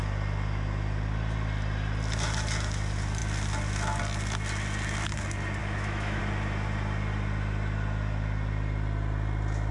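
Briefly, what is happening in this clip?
Bobcat E35 mini excavator's engine running steadily while its hydraulic Baumalight brush mower head shreds brush and woody growth.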